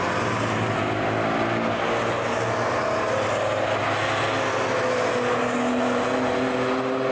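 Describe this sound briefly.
Cars and motorcycles on a race track passing at speed, several engines overlapping, their pitch rising and falling over and over.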